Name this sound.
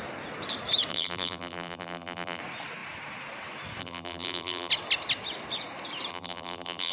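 parakeet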